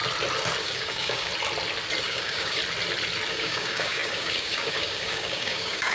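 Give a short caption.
Whole mujair (Mozambique tilapia) fish deep-frying in oil in a steel wok.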